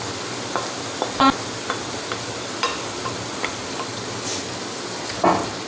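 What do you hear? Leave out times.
Marinated minced meat and tomato-spice masala sizzling in hot oil in a pan.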